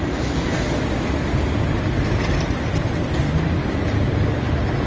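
Steady road traffic noise from a busy city street, with a constant low hum of vehicle engines.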